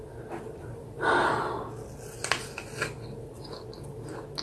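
A breath out about a second in, then a few faint crunches of a person biting into and chewing an apple.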